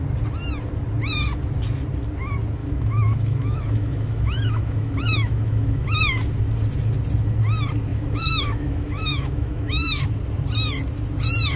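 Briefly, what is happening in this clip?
A newborn kitten mewing over and over in short, high-pitched squeaks, a little after its birth.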